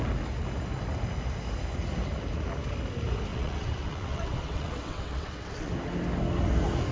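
City street noise: a steady low traffic rumble with faint voices of passers-by, growing louder about five and a half seconds in.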